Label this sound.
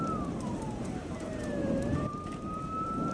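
siren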